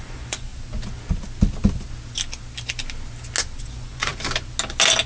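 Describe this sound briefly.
Scattered light clicks and taps of rubber-stamping tools being handled: a clear acrylic stamping block pressed onto the card and set down, and ink pads picked up and put back.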